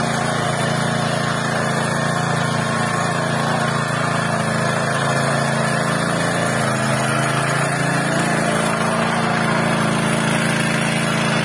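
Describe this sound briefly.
Small 7 hp petrol engine of a walk-behind power weeder running steadily under load while its tines till wet paddy-field mud. The engine note shifts a little in pitch a few times.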